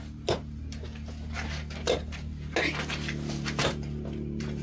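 About four sharp knocks or clinks, the loudest about half a second in, over a steady low hum.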